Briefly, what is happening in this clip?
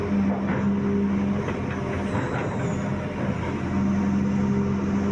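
Sumitomo hydraulic excavator's diesel engine running steadily with a constant hum while the machine loads dredged river mud into a dump truck.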